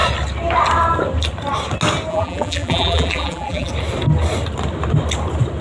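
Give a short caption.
Metal spoon clinking and scraping in a ceramic bowl of meatball soup, with several sharp clinks.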